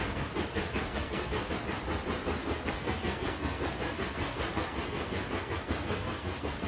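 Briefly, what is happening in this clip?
Narrow-gauge steam locomotive No. 12, a 4-6-0, working ahead of the train, its exhaust chuffing in a quick, even rhythm over the rumble of the flatcar's wheels on the rails.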